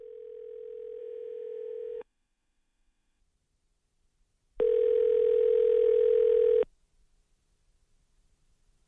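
Telephone ringback tone heard over a phone line: a steady mid-pitched tone sounding twice, about two seconds each with a pause between, the second louder, with a faint low hum under it.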